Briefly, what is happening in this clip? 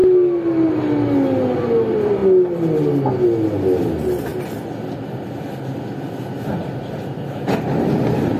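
Siemens VAL 208 NG rubber-tyred metro train running through a tunnel, heard from on board, with a steady rolling rumble.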